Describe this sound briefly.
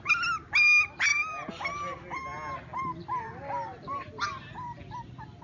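Puppy crying.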